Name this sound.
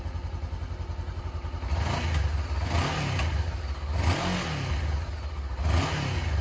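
motorcycle engine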